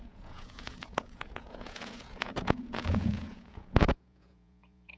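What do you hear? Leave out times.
Irregular sharp clicks and crackles over a noisy background.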